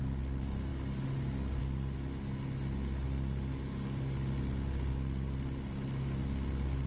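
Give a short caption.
The DH90 Dragonfly's twin de Havilland Gipsy Major engines at takeoff power, heard inside the cockpit: a loud, steady drone with a slow pulsing throb.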